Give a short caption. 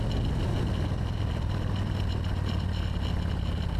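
Touring motorcycle's air-cooled engine accelerating.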